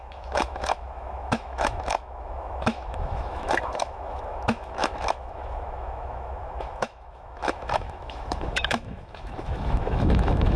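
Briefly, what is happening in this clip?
Airsoft guns firing: about eighteen sharp pops at uneven spacing, some in quick pairs and triplets.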